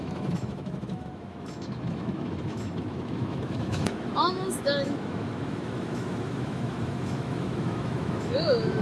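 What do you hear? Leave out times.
Automatic car wash heard from inside the car.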